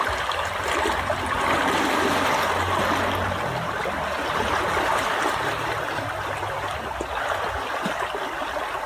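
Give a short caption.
Shallow river running over stones.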